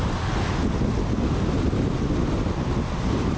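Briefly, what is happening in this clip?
Car driving along a mountain road at steady speed: constant tyre rumble and wind noise with no distinct engine note.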